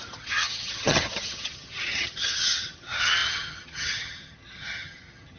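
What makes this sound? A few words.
breathing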